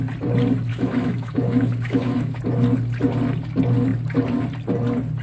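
Consul top-load washing machine filling: water rushing in through the dispenser into the tub over a steady low hum, with a pulsing about twice a second.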